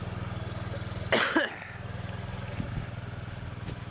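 A man coughs once, a short loud burst about one and a half seconds in, over a steady low hum.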